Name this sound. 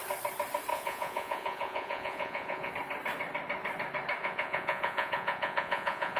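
food processing machine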